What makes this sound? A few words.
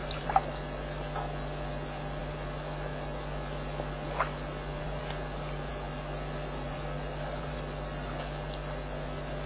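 cricket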